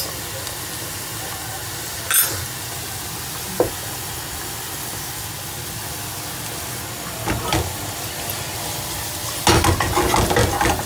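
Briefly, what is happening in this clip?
Sliced onions frying in oil in an aluminium saucepan, a steady sizzle as they cook down towards golden. Metal clinks and scrapes of stirring against the pan come now and then.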